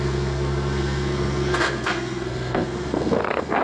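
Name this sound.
tractor engine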